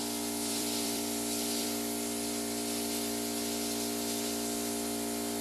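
Pop-up lawn sprinkler heads hissing steadily as compressed air and a little vapour blow out through them, the line nearly cleared of water. A small air compressor hums steadily beneath the hiss, running to keep up the air supply.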